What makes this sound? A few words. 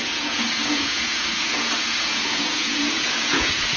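running water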